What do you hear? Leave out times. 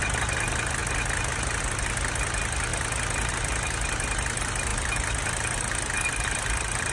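Mercedes-Benz diesel engine idling with a steady clatter while its injector line nuts are cracked open one at a time with a wrench. This is a cylinder balance test to find a dead cylinder.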